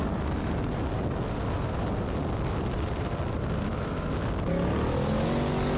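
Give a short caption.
Off-road vehicle engines revving in several cut-together shots.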